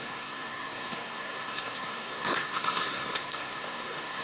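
A few faint metallic clicks and taps from a small brass lock cylinder and its key being handled and turned, the loudest small cluster about halfway through.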